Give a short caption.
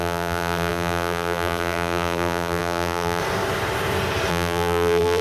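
Multiplex FunCub RC plane's brushless electric motor and propeller whining in flight, its tones shifting in pitch as it flies by.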